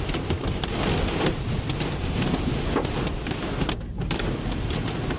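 Hail and heavy rain pelting a minivan's roof and windshield, heard from inside the cabin: a dense steady hiss scattered with many sharp irregular ticks of hailstones striking. The sound briefly drops out about three and a half seconds in.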